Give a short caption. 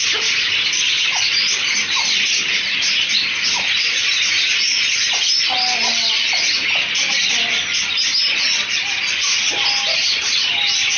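Dense, continuous chirping of many birds, with scattered shorter, lower calls mixed in.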